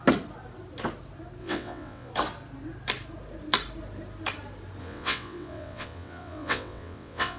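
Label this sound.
garden tool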